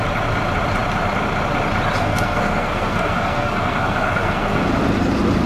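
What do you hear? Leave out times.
Bus engine idling steadily.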